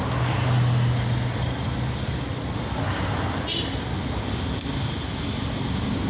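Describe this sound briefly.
Steady engine and road noise inside the cabin of a moving Daihatsu Ayla hatchback, with its 1.0-litre three-cylinder engine.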